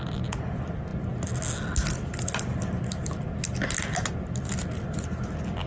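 Fingernails picking and peeling tight clear plastic wrapping off a lip liner pencil: faint scratching and crinkling broken by irregular small clicks, busiest around the middle.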